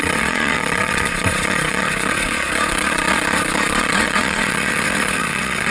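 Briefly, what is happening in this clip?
Dirt bike engine riding a rough dirt trail, revving up and falling back again and again with the throttle.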